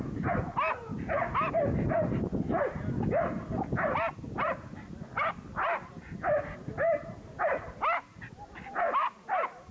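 Groenendael Belgian shepherd dog barking repeatedly while herding sheep, a steady run of short barks about two a second.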